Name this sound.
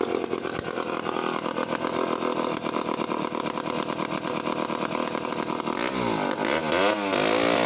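chainsaw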